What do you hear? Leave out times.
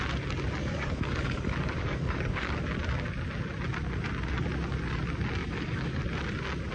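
Wind rushing and buffeting over the microphone of a moving motorcycle, with the motorcycle and road noise underneath.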